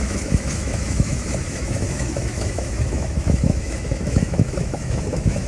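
Airport baggage carousel running: a steady low mechanical rumble with scattered irregular knocks.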